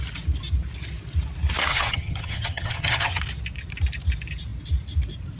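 A machete and a wooden stick scraping and knocking at dry soil and twigs around a snake hole: a run of small irregular clicks and scrapes, with one louder scrape about one and a half seconds in.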